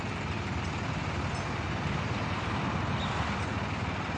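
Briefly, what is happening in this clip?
Mobile crane's engine idling steadily while its boom holds the load.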